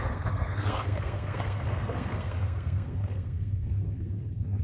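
A dolphin surfacing beside the boat: a sudden puff of breath and rush of water that fades over about a second. A steady low rumble from the boat underway runs beneath it.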